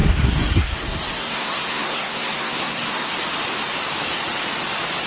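Wind buffeting the microphone for about a second, then, after an abrupt change, a steady, even rushing hiss at a constant level.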